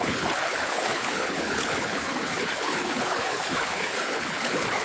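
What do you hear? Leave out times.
Shallow stream rushing over rocks, a steady wash of water noise.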